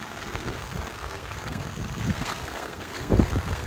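Light rain falling outdoors, with wind buffeting the microphone in uneven low rumbles and one louder low thump a little past three seconds in.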